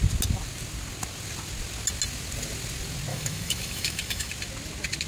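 Machete blows chopping at bamboo and ground: a cluster of knocks at the start, two sharp louder strikes about one and a half seconds in, then scattered lighter ticks. Faint voices come in near the end.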